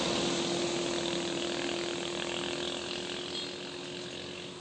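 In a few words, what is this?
engine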